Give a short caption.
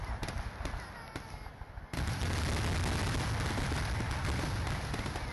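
Aerial fireworks shells bursting in quick succession: a dense run of bangs and crackles over a deep rumble. The noise eases for a moment.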